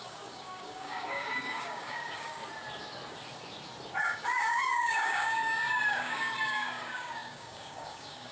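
A rooster crowing once, about halfway through: one long call that drops in pitch at the end. Fainter calls are heard before it.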